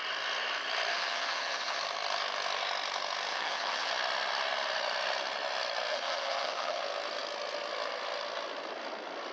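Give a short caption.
Diesel engines of farm machinery, a telehandler and a tractor, running and working.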